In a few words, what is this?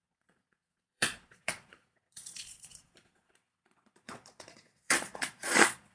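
packaging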